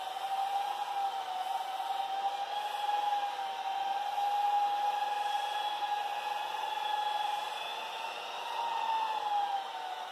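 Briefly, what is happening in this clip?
Electric sander running steadily, sanding the hard skin of a bare heel, with a motor whine that wavers slightly in pitch.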